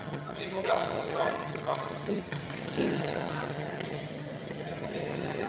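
Basketball game in an echoing gym: voices calling out, a basketball bouncing on the hardwood court, and a few high squeaks of shoes on the floor through the middle.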